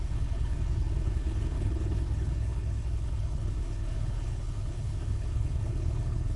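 Steady low engine rumble, with no rise or fall in pitch and no distinct impacts.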